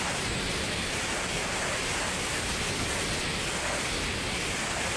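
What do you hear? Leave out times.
Loud, steady wind rush on an RC plane's onboard camera microphone in flight, with the hum of the Flyzone Seawind's electric motor and propeller underneath.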